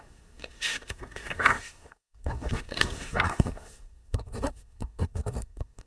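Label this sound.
rustling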